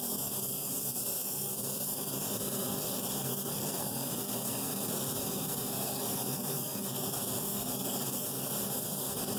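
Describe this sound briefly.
Steady, unbroken rushing hiss of a paint booth's exhaust fan running.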